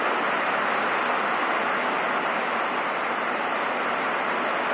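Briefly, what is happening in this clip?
Steady rain falling on a roof, an even hiss of drops with no change in strength.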